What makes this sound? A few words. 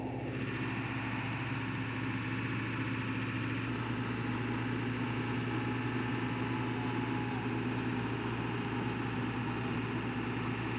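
vehicle engine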